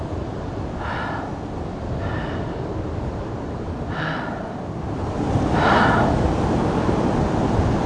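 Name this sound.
breathing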